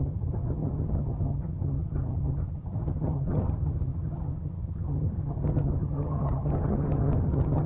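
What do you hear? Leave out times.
Wind buffeting the microphone, a heavy low rumble throughout, with scattered crunches and clicks of footsteps on a gravel shore.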